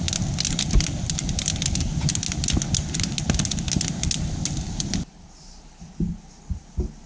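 Wood fire burning, crackling with many sharp pops over a low rumble of flame. It cuts off suddenly about two thirds of the way through to a quiet background with a few soft low thumps.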